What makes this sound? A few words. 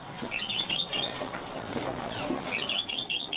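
songbird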